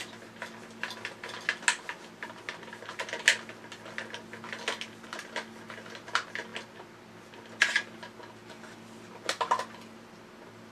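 Screwdriver tip and a small screw clicking and scraping irregularly inside a recessed screw hole in a hard plastic toy robot body, as the screw is worked into the hole.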